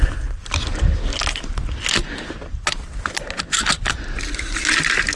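Footsteps through dry prairie grass and brush, crackling and swishing in irregular sharp bursts against boots, clothing and gear, the loudest a little after two seconds in. Wind rumbles on the microphone underneath.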